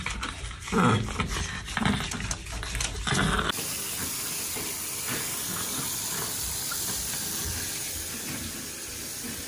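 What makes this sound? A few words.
shower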